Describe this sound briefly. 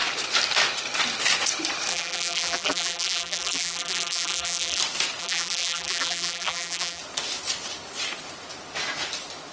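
Groenendael puppies scrambling and play-wrestling on a floor of spread newspaper: irregular crinkling and rustling of paper with scrabbling paws and small clicks.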